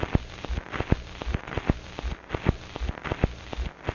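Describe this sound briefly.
Heavy surface crackle and loud pops from a stylus riding a home-recorded Recoton disc.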